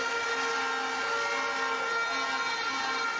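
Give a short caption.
An audience blowing many horns in long, steady notes of several pitches, with clapping underneath, in response to a campaign speech line.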